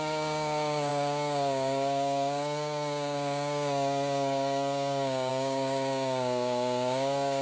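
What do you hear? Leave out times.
Stihl 500i fuel-injected two-stroke chainsaw running hard under load, ripping a cedar log lengthwise in a homemade chainsaw mill. The engine note holds high and steady, sagging and recovering briefly a couple of times as the load on the chain changes.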